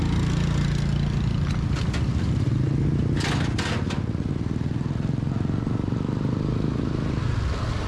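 Street traffic: a motor vehicle's engine running close by with a steady low hum, easing off near the end, with a few sharp clacks about three seconds in.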